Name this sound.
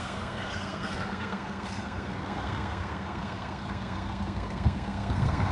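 truck engine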